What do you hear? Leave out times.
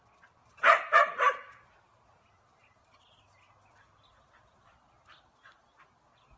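A dog barking.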